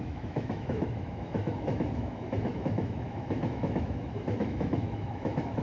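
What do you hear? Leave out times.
Freight train wagons passing at speed, with a steady clatter of wheels over the rail joints throughout.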